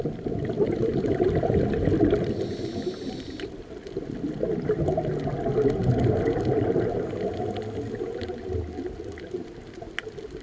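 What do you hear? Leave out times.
Scuba diver breathing underwater through a regulator.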